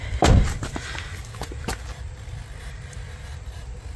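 A single loud thump about half a second in, followed by a couple of faint clicks.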